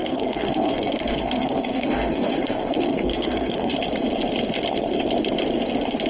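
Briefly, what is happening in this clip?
Prototype underwater platform's motors running steadily, heard muffled through water, with a few short sharp clicks.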